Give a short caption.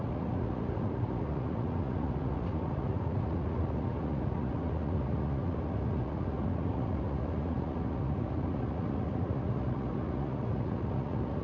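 Steady, loud drone of jet engines and rushing air inside the cabin of a Boeing 737-800, unchanging throughout.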